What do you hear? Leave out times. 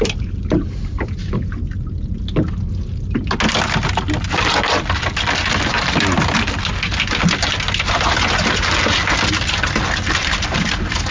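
Water and wind noise around a small open boat: a steady low rumble.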